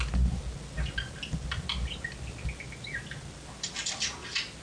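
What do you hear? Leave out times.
Pet budgerigars chattering: an irregular stream of short chirps, clicks and squeaks.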